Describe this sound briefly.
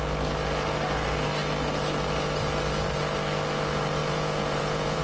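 Steady room hum made of several fixed tones over a low rumble, holding at an even level.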